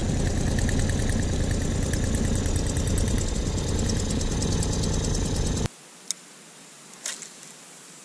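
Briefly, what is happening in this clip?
Small boat's outboard motor running steadily at trolling speed.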